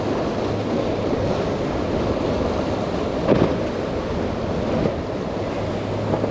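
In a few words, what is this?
surf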